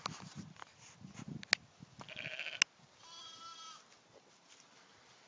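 Sheep bleating twice, the second call quavering, over low rumbling and a few sharp clicks, the loudest click about two and a half seconds in.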